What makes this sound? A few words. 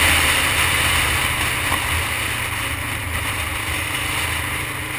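motorcycle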